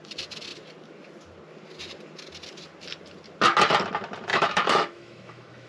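A handheld metal peeler scraping strips of rind off an orange in short, soft scratches, with two loud clattering bursts of handling noise a little past the middle.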